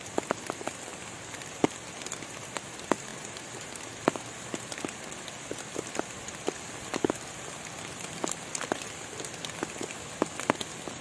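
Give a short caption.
Rain falling on forest foliage and leaf litter.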